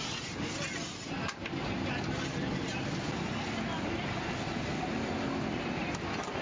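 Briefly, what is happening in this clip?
Busy street-stall din: steady traffic and background voices, with occasional sharp clinks of a steel spatula on a flat griddle.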